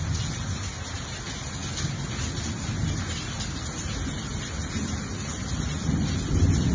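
Heavy rain falling on floodwater that is streaming through a gateway: a steady hiss, with a low rumble that swells about six and a half seconds in.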